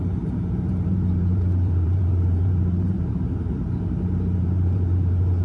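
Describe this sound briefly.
Inside the cabin of a De Havilland Canada Dash 8-400 in flight.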